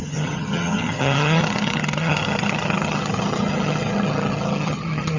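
Volkswagen Golf Mk4's 1.9 TDI turbo-diesel engine revving up as the car pulls away, its pitch rising for about a second and a half and then holding steady. The pitch steps slightly near the end.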